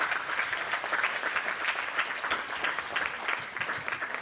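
Audience applauding, many hands clapping steadily, thinning out towards the end.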